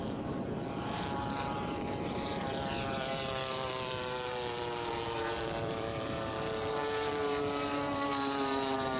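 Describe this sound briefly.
Radio-controlled model warplane's engine and propeller droning overhead.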